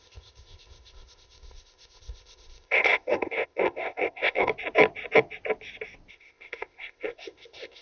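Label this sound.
cotton swab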